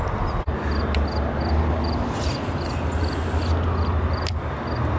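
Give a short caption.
Fishing reel being cranked to retrieve a spinnerbait.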